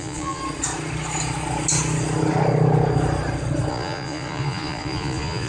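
Small engine running at a steady idle, swelling slightly in the middle, with two sharp metal clanks early on from work on the bench.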